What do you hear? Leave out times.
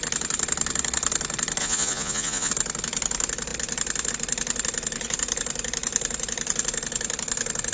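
Homemade free-piston Stirling engine, a clear tube heated by a small flame, running with a fast, steady rattle of its piston inside the tube.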